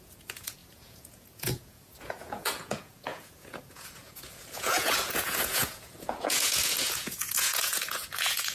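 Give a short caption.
Soft modelling clay squeezed and pulled apart by hand, crackling and tearing in irregular bursts with quiet pauses between.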